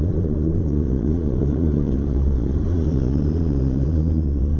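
Cruise ship lifeboat's inboard diesel engine running steadily under power, heard from inside the boat's cabin as a loud, even low rumble.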